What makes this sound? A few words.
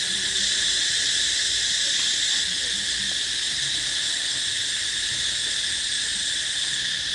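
insects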